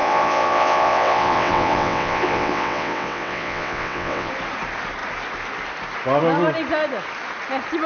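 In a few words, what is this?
audience applause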